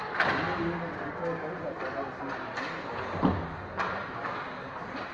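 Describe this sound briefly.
Ice hockey play in an arena: sticks and puck knocking against the boards.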